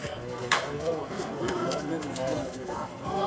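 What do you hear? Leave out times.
Background talk from players and spectators.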